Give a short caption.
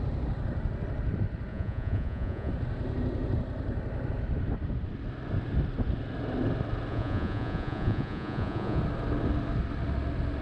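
Motorcycle engine running under way, its note rising and falling.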